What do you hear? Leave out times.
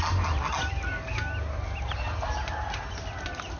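Domestic fowl calling: scattered short honking and clucking calls, some in quick runs.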